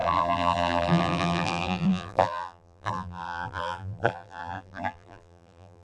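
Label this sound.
burp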